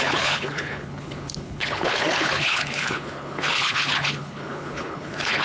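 Water sloshing and splashing in about four separate bursts around a kayak while a hooked fish is fought on a bent rod.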